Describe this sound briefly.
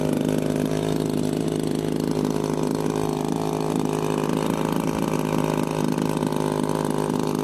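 DLE-35 single-cylinder two-stroke gasoline engine of a large RC model plane, running steadily on the ground at low throttle.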